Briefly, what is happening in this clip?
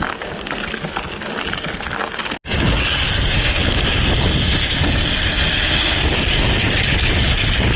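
Wind buffeting the handlebar camera's microphone as a mountain bike rides along a forest dirt track, with a steady low rumble.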